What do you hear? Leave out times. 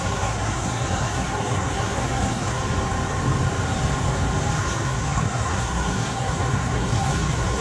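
Steady drone of machinery, a low rumble with several constant humming tones.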